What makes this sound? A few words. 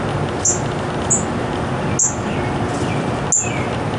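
cardinal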